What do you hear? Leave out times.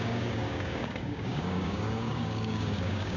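Several demolition-derby truck engines revving hard at once, their pitches climbing and falling over one another again and again as the trucks back up and ram.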